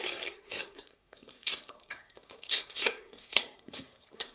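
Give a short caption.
Close-miked eating sounds of food drenched in a seafood-boil-style sauce: wet chewing, lip smacks and irregular clicks.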